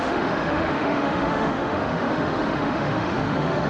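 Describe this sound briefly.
Steady jet aircraft whine and rumble.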